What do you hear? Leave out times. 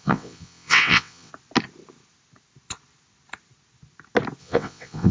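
A stylus tapping and knocking on a tablet's glass screen while drawing. The short, sharp taps come irregularly.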